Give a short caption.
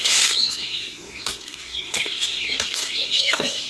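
A machete chopping the husk of a green coconut.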